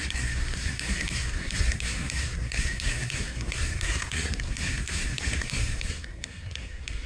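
Spinning fishing reel ticking steadily as its handle is cranked to retrieve a lure, about four sharp clicks a second, over a low rumble of wind on the microphone.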